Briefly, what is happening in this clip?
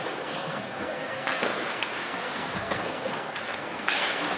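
Ice hockey play in a rink: skates scraping and sticks and puck clacking over spectator chatter, with a few sharp knocks.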